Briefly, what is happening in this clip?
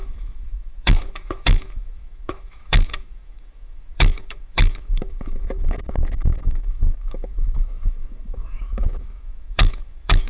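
Suppressed shots from a Colt 10.3-inch 5.56 SBR fitted with an AAC 556SD suppressor.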